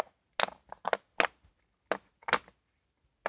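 Small rubber engine oil seals being picked up and set down on a hard tabletop: an irregular run of light clicks and taps, well over a dozen, with short pauses between them.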